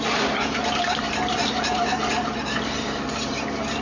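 Wire whisk stirring thick soup in an enamel-lined pot, a quick, continuous run of scraping, clinking strokes of the wires against the pot.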